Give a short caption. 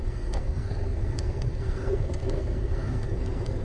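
Mountain bike being ridden at race pace: a steady low rumble from the tyres on the ground and wind on the microphone.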